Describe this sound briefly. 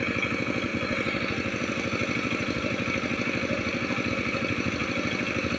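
Small engine running steadily at a fast, even putter, with a steady high whine over it.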